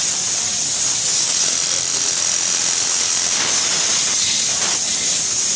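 Kansai Special multi-needle industrial sewing machine running as fabric is fed through it, with a steady high whine from about one and a half seconds in, over a constant hiss.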